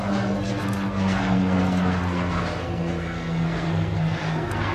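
OV-10 Bronco's twin turboprop engines and propellers droning in flight, a steady hum whose pitch sinks slowly.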